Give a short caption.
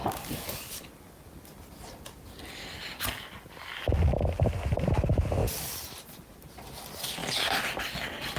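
Pages of a large photography book being turned and smoothed flat by hand: several faint spells of paper rustling and sliding.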